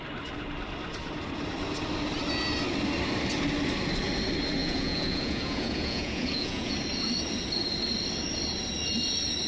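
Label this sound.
train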